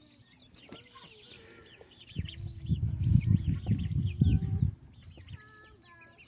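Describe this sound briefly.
Chickens clucking and calling.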